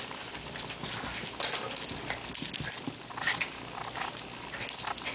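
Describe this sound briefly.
A small dog and a cat play-fighting: a string of short, quick scuffling and snuffling noises at an uneven pace, with light jingling among them.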